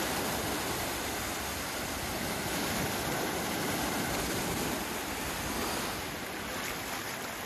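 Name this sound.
ocean waves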